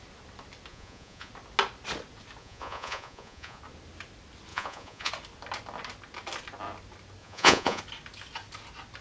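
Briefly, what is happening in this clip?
A composite fuselage shell being flexed and worked out of its mold by hand: irregular sharp clicks, cracks and creaks as the part releases from the mold surface.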